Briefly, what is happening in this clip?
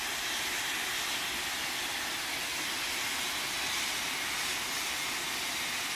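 Steam locomotive 3801, a NSW C38 class 4-6-2 Pacific, letting off steam.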